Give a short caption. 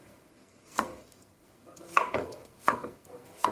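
A broad-bladed knife chopping carrot on a thick round wooden chopping block.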